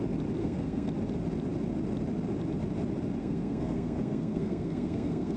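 Steady cabin noise inside a Boeing 737-300 in flight: a continuous low rumble of its CFM56-3 turbofan engines and the airflow over the fuselage, with no change in level.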